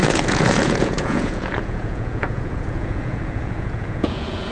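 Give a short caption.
A car tyre rolling over brittle and soft things on asphalt (crusty bread rolls, dry rice noodles, citrus fruit) and crushing them.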